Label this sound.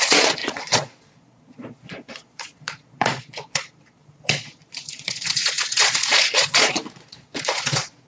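card pack wrapper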